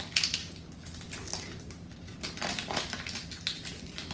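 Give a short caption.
Foil wrapper of a Pokémon trading-card booster pack crinkling and crackling irregularly as it is worked and torn open by hand.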